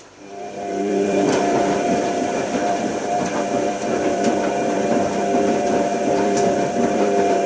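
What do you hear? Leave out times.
Tricity Bendix AW1053 washing machine running.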